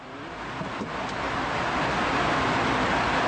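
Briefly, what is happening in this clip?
Steady rushing cabin noise on the flight deck of an Embraer ERJ145 in cruise at 36,000 ft, mostly airflow over the cockpit, with no distinct engine tone.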